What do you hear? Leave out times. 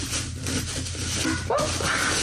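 Plastic wrapping crinkling and tearing as a clear laundry-detergent dispenser jar is unwrapped, with a few brief knocks from handling the jar.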